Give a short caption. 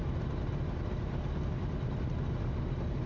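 Small single-engine propeller aircraft's engine running steadily, heard from inside the cockpit.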